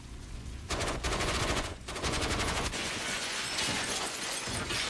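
Automatic gunfire, starting about a second in and going on in long rapid bursts with brief breaks between them.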